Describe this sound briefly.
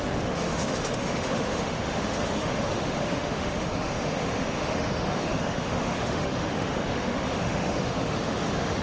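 Pacific Ocean surf breaking and washing up a sandy beach: a loud, steady rush of noise.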